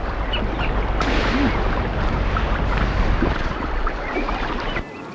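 A hippo wallowing in water: a steady wash of splashing and sloshing that cuts off about four and a half seconds in.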